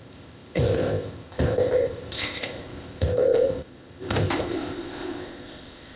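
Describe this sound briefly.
Kitchen knife cutting the ends off raw green bananas on a wooden chopping board.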